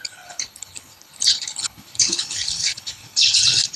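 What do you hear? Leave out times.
Several dogs eating rice from a plate.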